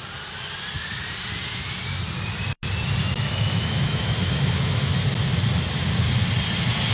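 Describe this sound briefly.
Jet airliner's engines spooling up for take-off.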